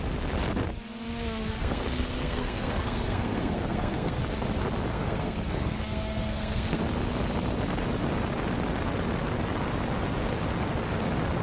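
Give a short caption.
3DR Iris+ quadcopter's electric motors and propellers whining at a steady pitch, picked up by the drone's onboard camera.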